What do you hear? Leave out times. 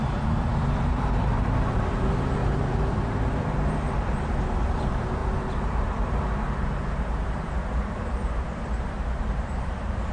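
Busy intersection traffic: cars and trucks passing in a steady low rumble of engines and tyres.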